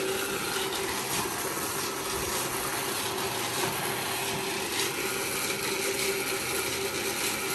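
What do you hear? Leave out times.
Swollen river water rushing and churning past the bank, a steady noise, with a steady hum running under it.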